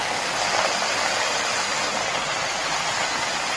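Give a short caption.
Steady sizzling hiss from a large aluminium pot of dimlama cooking on a gas stove under its layers of vegetables and herbs, with a few soft knocks as the herbs and cabbage leaves are laid in.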